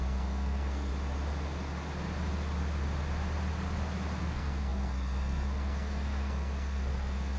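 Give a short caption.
Jeep CJ5 climbing a steep, rocky dirt trail, its engine running steadily in a low drone with an even rushing noise over it.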